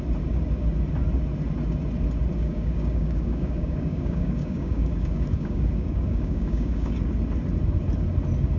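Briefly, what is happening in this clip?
Cabin noise of a Boeing 737-800 taxiing after landing: a steady low rumble from the idling CFM56 engines and the rolling airframe.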